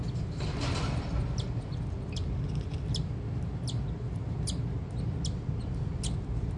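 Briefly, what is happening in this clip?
Cockatiel chicks begging while being fed by their parents.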